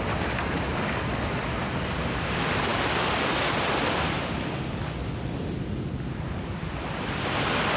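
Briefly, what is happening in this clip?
Small waves breaking on a beach.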